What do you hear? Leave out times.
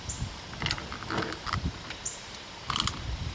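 A hand screwdriver with a security bit tightening small screws into a plastic GFCI plug housing: irregular small clicks and ticks as the bit turns and seats in the screw heads.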